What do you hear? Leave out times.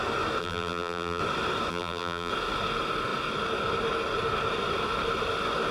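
Vehicle driving on a rain-wet road: a steady drone of engine and tyre noise with a few held tones, growing steadily louder.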